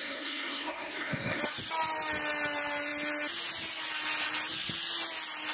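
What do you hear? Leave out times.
Angle grinder with a felt buffing wheel running steadily against a steel sword blade, polishing it to a mirror finish: a steady motor whine over a hiss from the wheel on the steel.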